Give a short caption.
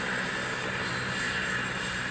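Eurocopter Écureuil air-ambulance helicopter running at the helipad: the main rotor turning with a steady high turbine whine over it, level and unchanging throughout.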